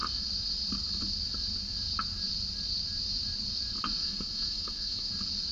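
Steady high-pitched drone of an insect chorus, with a few short, irregular ticks over it.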